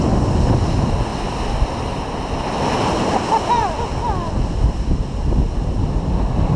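Sea surf washing and breaking around the legs of people standing in the shallows, with wind rumbling on a handheld action camera's microphone.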